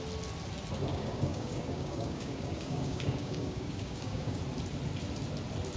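Heavy rain falling steadily, with a low rumble underneath.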